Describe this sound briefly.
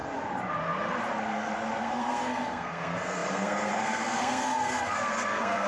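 Drift car's engine revving hard, its pitch rising and falling repeatedly, with tyres squealing as the car slides.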